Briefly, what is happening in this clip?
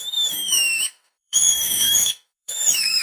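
Spider monkey whinny calls.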